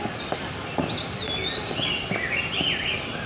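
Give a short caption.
Outdoor ambience with birds calling: many short whistled calls, several sliding down in pitch, over steady background noise.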